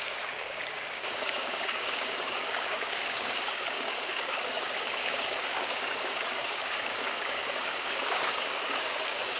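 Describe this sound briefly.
Shallow river water running over rocks, a steady rushing that gets louder in stretches, with a few brief splashes from wading and reaching into the water.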